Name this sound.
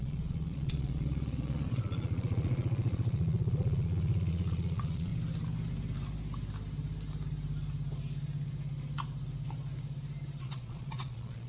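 vehicle engine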